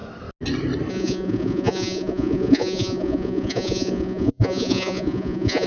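Puffed rice (mandakki) being tossed and mixed by hand in a large metal bowl. The grains rustle and scrape against the metal, with a swish about once a second, over a steady low rumble.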